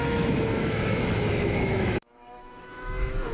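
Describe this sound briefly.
BMW S1000RR's inline-four engine running at high revs on a racetrack, in several clips cut together. The pitch dips and rises with throttle and gear changes, one stretch is quieter and farther off, and the sound breaks off abruptly at each cut.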